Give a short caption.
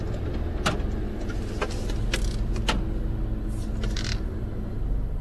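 Spinning brushes of a D&S IQ soft-touch car wash slapping against the car, heard from inside the cabin over a steady low rumble.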